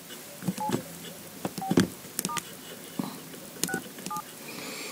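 Touch-tone phone keypad being dialed: about five short, faint dual-tone beeps, each with a key-press click, spaced irregularly.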